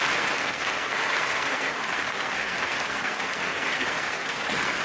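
Steady hiss of rain falling, with a single sharp click near the end.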